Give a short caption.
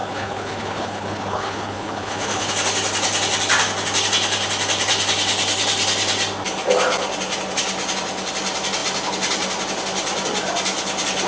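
Mesh abrasive sheet (Abranet) rubbed back and forth by hand over the bowl of a willow spoon.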